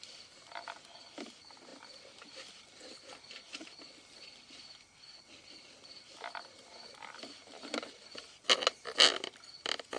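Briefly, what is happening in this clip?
Night insects, crickets, chirping steadily in the background.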